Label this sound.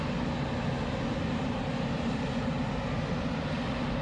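forage harvester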